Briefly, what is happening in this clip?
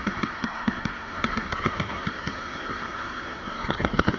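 Sodi SR4 rental kart's four-stroke engine running at racing speed as heard from the kart, its note rising and falling a little through the corners.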